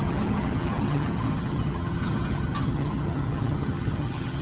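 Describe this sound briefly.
Steady low mechanical hum, with a few light metal clicks as a capsule stopper is fitted by hand onto the roller of a blister packing machine.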